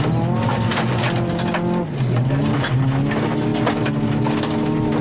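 Rally car engine heard from inside the cabin, driven hard on a gravel stage: the revs fall as the driver lifts about two seconds in, then climb again and hold high. Sharp clicks and knocks from gravel against the car run through it.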